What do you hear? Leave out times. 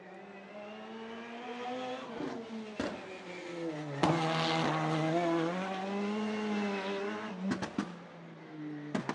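Rally cars driven hard through corners one after another, engines revving up and down with tyres squealing and a few sharp cracks.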